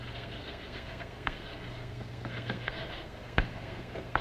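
Chalk writing on a blackboard: faint scratching broken by several sharp taps as the strokes go down, over a steady low hum.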